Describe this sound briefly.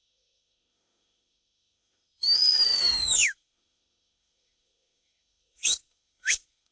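A person's shrill whistle, given as herding commands to a working dog.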